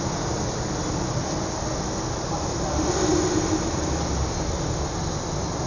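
Busy street traffic: motor scooters and minibuses passing, a steady blend of small engines, with a short sharp click under half a second in.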